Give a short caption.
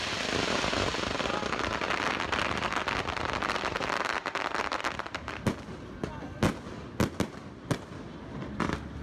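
Water from a splash fountain spraying and hissing close to the microphone.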